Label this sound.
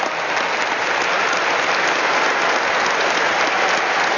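applause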